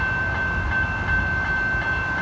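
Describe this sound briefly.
Level-crossing warning bells ringing steadily over the low rumble of an X'Trapolis electric suburban train running away from the crossing.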